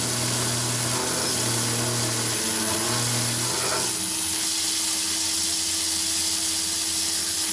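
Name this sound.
lathe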